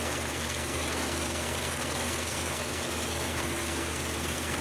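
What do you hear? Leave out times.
Pezzolato PTH 900 M drum wood chipper, powered by its IVECO C87 diesel engine, running steadily at working speed while chipping branches. The result is an unchanging engine drone under the rushing noise of the drum and the chips being blown out of the discharge spout.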